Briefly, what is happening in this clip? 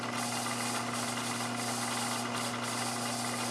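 Milling machine spindle running at 1,000 RPM, with a steady motor hum and drive noise, while a Starrett 827B edge finder spins in the collet.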